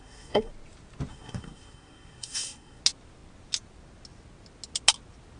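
Handling sounds of a soda can and small items: scattered knocks and clicks, a short hiss about two and a half seconds in, and a quick run of sharp clicks near the end.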